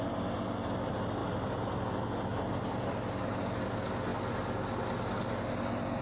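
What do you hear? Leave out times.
Tractor engine running steadily, driving a threshing machine that is threshing black chickpeas.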